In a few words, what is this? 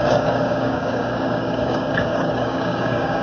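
machine hum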